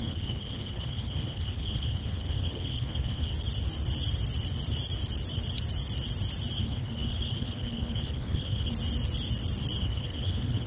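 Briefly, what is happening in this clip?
Night-time insect chorus in the forest: a steady, evenly pulsing trill with a continuous high, thin hiss above it, faint and unchanging throughout.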